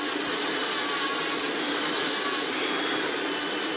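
Small 2-inch grinder grinding down the protruding ends of mounting bolts: a loud, steady grinding of metal on metal. It is released at the very end, and its pitch starts to fall as it spins down.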